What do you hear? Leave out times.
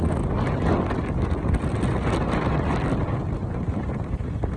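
Wind rushing and buffeting on the phone's microphone while riding an open two-wheeler, a loud steady noise heaviest in the low end, with vehicle and road noise beneath.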